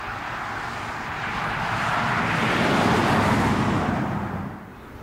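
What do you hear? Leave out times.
BMW 535i Gran Turismo with its turbocharged straight-six driving past: engine and tyre noise swell as it approaches, peak as it goes by.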